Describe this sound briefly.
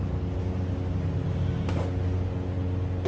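Chess pieces set down on a board and a chess clock being pressed.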